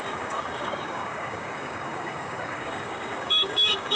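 Steady street noise, then near the end a vehicle horn honks in three quick short beeps.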